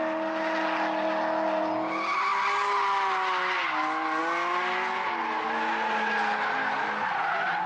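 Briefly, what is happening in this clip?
Drift cars sliding sideways at high revs: engines revving up and down over and over as the drivers work the throttle, with continuous tyre squeal from the spinning rear tyres. The engine pitch keeps swinging with brief breaks between runs.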